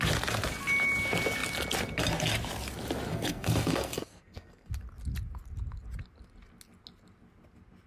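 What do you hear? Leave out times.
Hands pressing and kneading glossy slime in a tub, with quick wet pops and squelches.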